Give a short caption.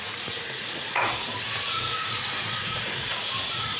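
Clothes being scrubbed by hand in a sink basin: a steady wet hiss of rubbing fabric and water, with a few sharp knocks.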